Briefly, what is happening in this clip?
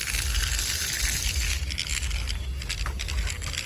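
Remote-control toy centipede crawling on concrete: a steady hiss from its motor with fast, light clicking from its plastic legs and mechanism, over a low rumble.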